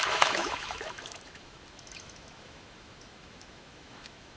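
Water splashing hard for about a second, starting just after the start: a hooked smallmouth bass thrashing at the surface as it is reeled toward the canoe. Then only a faint steady hiss.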